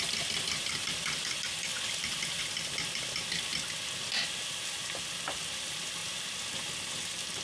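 A spoon stirring broth and marinade in a bowl, clicking against the sides about four or five times a second, over the steady sizzle of diced chicken frying in the pan. The stirring stops about three and a half seconds in with one sharp knock, leaving the sizzle, which grows a little louder near the end.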